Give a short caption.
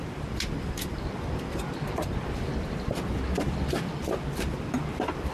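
Kitchen knife chopping lettuce on a bamboo cutting board.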